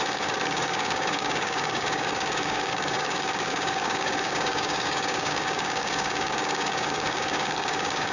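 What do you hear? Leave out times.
Steady mechanical whirr of a film projector running, with a constant whine over it.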